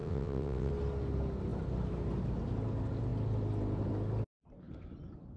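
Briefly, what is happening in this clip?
Outboard motor of a small aluminium boat running steadily while underway, a low hum with water noise.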